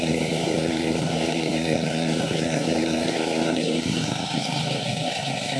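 A small engine running steadily, its pitch dropping a little about four seconds in.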